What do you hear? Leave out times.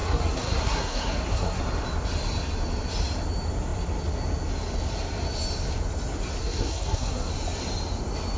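Freight train rolling past, a steady rumble of wheels on the rails.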